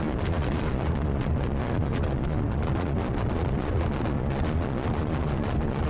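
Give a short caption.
Heavy wind buffeting the microphone on the open back of a moving flatbed truck: a loud, steady rush with rapid flutter and no pauses.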